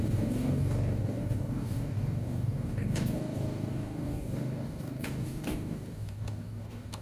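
NRT-Pro 903HD mini grinder's motor humming and slowly dying away, with a few light clicks of the flexible-shaft handpiece being handled.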